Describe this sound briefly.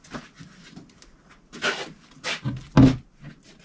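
Scattered knocks, taps and clatter of things being handled, irregular rather than rhythmic.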